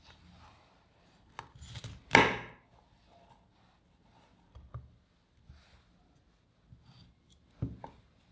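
A chef's knife cutting broccoli florets off the stalk on a bamboo cutting board: crisp crunches through the stems and light knocks of the blade on the wood. The loudest crunch comes about two and a half seconds in, with a few softer cuts after it.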